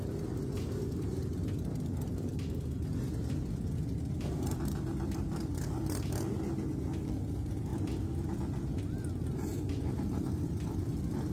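Several big cruiser motorcycles running together, a steady deep rumble whose pitch wavers up and down as the engines are revved.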